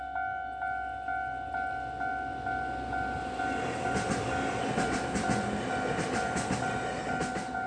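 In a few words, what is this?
level crossing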